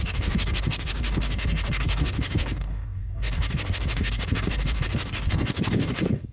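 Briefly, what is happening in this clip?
Air pump inflating an inflatable floating bathing platform: a fast, even pulse with irregular knocks underneath.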